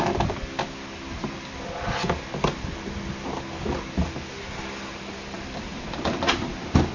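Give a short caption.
Cardboard and clear plastic packaging handled by hand: irregular scrapes, rustles and light clicks as a figure box slides against cardboard and a plastic blister tray is moved.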